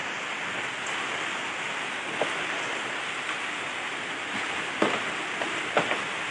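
Steady hiss of water over floodwater, like rain falling on the surface, broken by a few short sharp knocks, one about two seconds in and a couple near the end.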